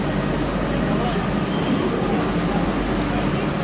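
Steady hum of a stationary Rodalies de Catalunya electric commuter train at the platform, with passengers' voices over it.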